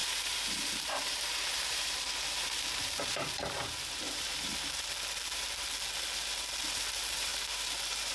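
Beef burger patties frying in a pan, hot fat sizzling with a steady hiss. About three and a half seconds in, a couple of sharp clicks, a cooking utensil knocking against the pan.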